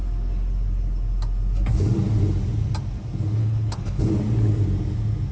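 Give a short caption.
1955 Chevrolet Cameo pickup's engine idling shortly after a cold start, a steady low exhaust rumble.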